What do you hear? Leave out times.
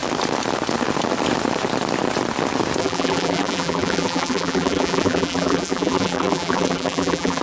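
Steady rain falling on dense garden foliage and drumming on an umbrella held overhead: a dense, even spatter of drops that does not let up.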